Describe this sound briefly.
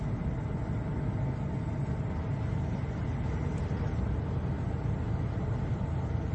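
Steady engine and tyre rumble heard inside the cabin of a moving car.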